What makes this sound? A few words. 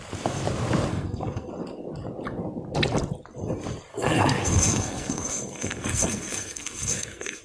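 hand handling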